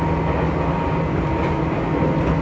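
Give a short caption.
Interior running sound of a Tobu 9000 series armature-chopper electric train, heard from inside a motor car while it runs along the line.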